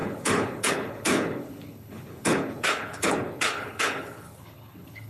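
Hammer blows on metal: two runs of four or five sharp strikes, each ringing briefly.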